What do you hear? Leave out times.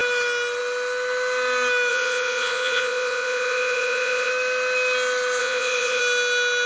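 Handheld rotary tool with a small cut-off disc running at high speed while cutting a thin steel knife blade: a steady high whine whose pitch sags briefly several times as the disc bites under load.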